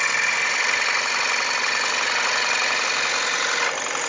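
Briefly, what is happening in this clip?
Scroll saw running and cutting birch plywood, a steady machine noise whose hum changes a few times.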